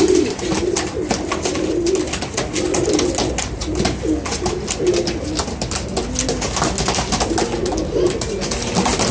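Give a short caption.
Domestic pigeons cooing in a loft, several birds overlapping in a near-continuous run of low, repeated coos.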